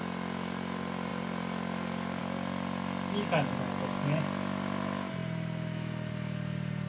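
Honda ADV scooter's single-cylinder engine idling steadily through a BEAMS R-EVO2 stainless silencer, a low even exhaust note. The note shifts slightly about five seconds in.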